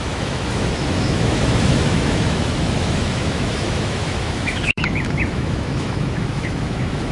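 Steady rushing ambience of distant surf carried through coastal forest, with a few short bird chirps about four and a half seconds in, where the sound briefly drops out for an instant.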